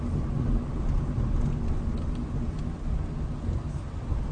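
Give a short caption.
Car engine and tyre noise heard from inside the cabin while driving at low speed.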